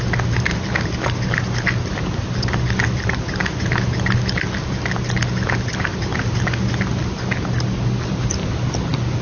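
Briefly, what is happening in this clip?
American Shorthair cat lapping water from a ceramic bowl.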